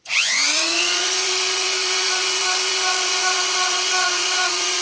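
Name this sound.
rotary tool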